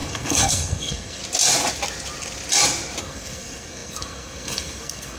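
Motorcycle shipping crate and packaging being handled, with three short, sharp noises about a second apart over a low background.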